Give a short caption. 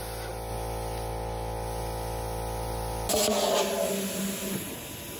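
Handheld plasma cutter cutting through a rusty steel tube.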